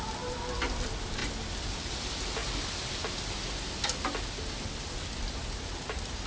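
Bacon-wrapped stingray pieces sizzling on a grill over an open fire: a steady crackling hiss, with scattered sharp clicks and pops as metal tongs turn them.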